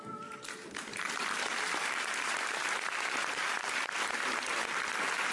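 Audience applause, breaking out about a second in and holding steady, dense with many hands clapping: the ovation at the end of a dance piece as the stage goes dark.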